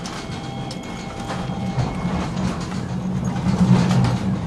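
Tram running along its rails: a steady low rumble with a few thin whining tones that die away about one and a half seconds in. The rumble swells louder around three and a half seconds in.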